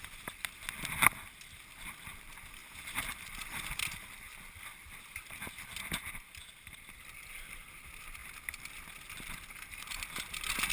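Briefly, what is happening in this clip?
Mountain bike rolling fast over a rough dirt track, with wind rushing across the bar-mounted camera's microphone. Knocks and rattles from the bike come through the mount as it hits bumps, several times.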